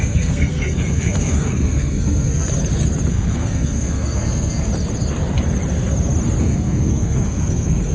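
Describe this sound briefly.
Insects trilling steadily in a high, finely pulsing drone.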